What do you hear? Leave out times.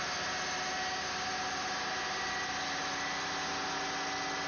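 Fire-brigade mobile crane truck's diesel engine running at steady raised revs to work the crane.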